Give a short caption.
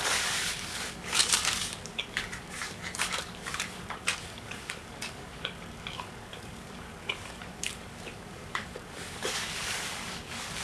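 Close-up eating sounds: chewing and crunching of flaky, buttery chicken pot pie crust, with short clicks of a spoon against the pie.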